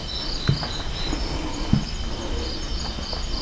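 Night insects chirping in a steady, rapid high-pitched pulsing, with a few soft knocks from movement.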